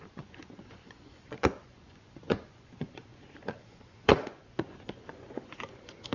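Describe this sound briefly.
Hands handling advent calendars and their wrapped treats: scattered taps, knocks and clicks.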